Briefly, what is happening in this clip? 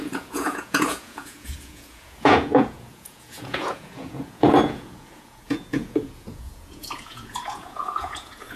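Kitchen sounds of instant coffee being made: scattered clinks and knocks of mugs and a spoon.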